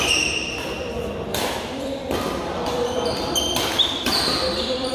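Badminton doubles rally on an indoor court: racket strikes on the shuttlecock and sneakers squeaking on the court floor, ringing in the large hall. A sharp smack about four seconds in is the loudest sound.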